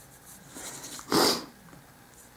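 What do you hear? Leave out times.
Pencil lead scratching on white cardstock in short strokes as lines are drawn.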